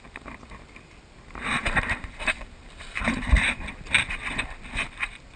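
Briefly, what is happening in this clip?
Water splashing and sloshing against a kayak hull in irregular bursts, heard close up from a camera at the waterline.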